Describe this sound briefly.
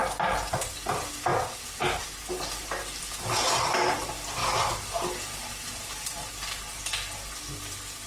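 Wooden spoon stirring onions in hot oil in a frying pan, scraping and knocking sharply against the pan, with the onions frying.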